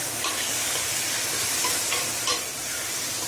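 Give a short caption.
Marinated chicken pieces sizzling in hot oil in a stainless steel wok while a wooden spatula stirs and turns them, with frequent light irregular knocks and scrapes of the spatula against the pan.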